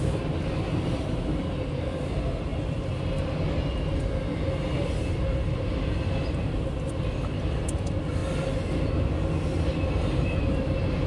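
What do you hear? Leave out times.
Autorack cars of a freight train rolling past, a steady rumble of steel wheels on the rails, muffled as heard from inside a car.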